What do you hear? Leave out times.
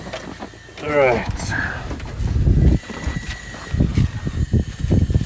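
Handling noise of a person moving about in a small aircraft's cabin: rustling and knocks.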